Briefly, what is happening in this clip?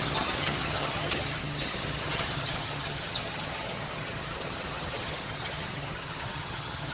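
Steady outdoor background noise.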